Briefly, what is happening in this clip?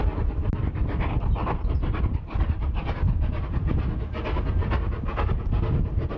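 Steam locomotive approaching under power, its exhaust beating in a rapid run of chuffs over a steady low rumble.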